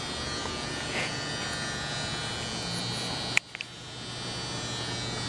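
Steady electric hum and buzz of a running motor, with a sharp click about three and a half seconds in; the hum dips briefly after the click and swells back.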